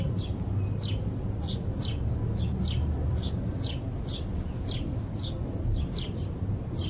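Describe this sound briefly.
House sparrows chirping.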